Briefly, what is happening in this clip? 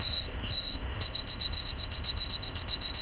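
Camera self-timer counting down.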